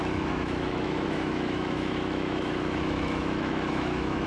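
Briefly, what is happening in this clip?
Rokon Trail-Breaker 2x2's 7 hp Kohler single-cylinder engine running steadily under load as the bike climbs a steep hill in snow, heard close up from the bike.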